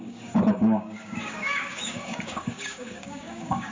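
A short, loud voice burst about half a second in, then a quieter mix of people talking in the room, with children's voices among them.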